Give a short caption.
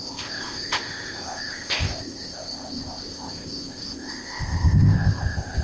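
Steady high-pitched chorus of night insects, crickets. Now and then it is broken by single sharp ticks of falling drops of ash-laden rain.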